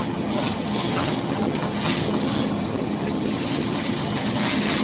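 Plastic grocery bags rustling and crinkling as they are handled and packed, in repeated short bursts with a sharp crackle about two seconds in, over a steady low hum.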